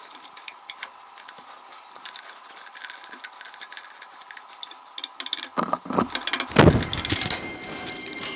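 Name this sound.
machine parts handling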